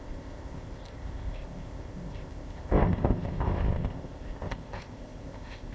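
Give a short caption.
Car recorded by its dash cam while driving: a steady low rumble of engine and road noise, the engine note rising and falling.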